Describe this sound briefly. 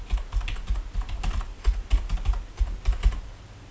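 Computer keyboard typing.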